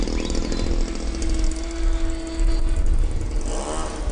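OMP Hobby Bighorn RC aerobatic plane's motor and propeller in flight, holding a steady tone, then swinging up and down in pitch near the end as the plane manoeuvres. Wind buffets the microphone throughout.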